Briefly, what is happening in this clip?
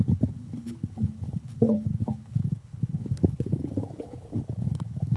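Muffled underwater sound from a camera held under water.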